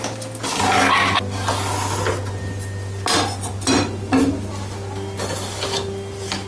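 A metal ruler and a pallet-wood board handled on a wooden tabletop: light rubbing and scraping, with two sharp knocks about half a second apart midway, then a pencil scratching a line on the wood.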